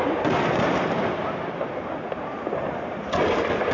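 Aerial fireworks shells bursting, with sharp reports about half a second in and twice more near the end, over a steady wash of noise from the display.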